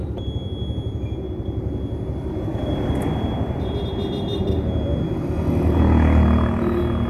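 Wind buffeting and road rumble on a phone microphone riding on a moving scooter, with a thin steady high whine. The traffic noise swells about six seconds in as an auto-rickshaw passes close by.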